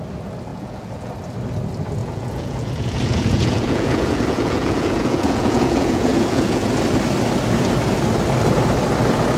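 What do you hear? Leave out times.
Automatic car wash heard from inside the car's cabin: heavy spray of water on the roof and windows with a low rumble.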